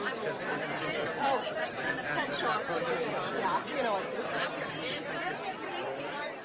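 A man talking face to face with another, answering his question, over the chatter of a crowd in a packed hall.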